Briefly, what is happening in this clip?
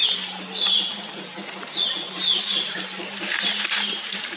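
Small birds chirping in many short, rising and falling calls, over the rustle of leafy branches being pushed through brush. A few sharp cracks stand out.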